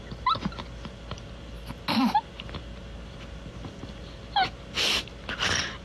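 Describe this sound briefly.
A person's short, sharp puffs of breath through the nose and mouth, scattered.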